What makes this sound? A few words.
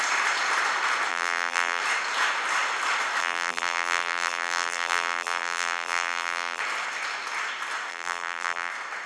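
audience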